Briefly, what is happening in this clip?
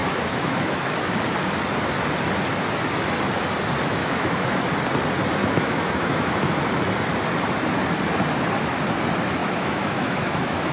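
Waterfall.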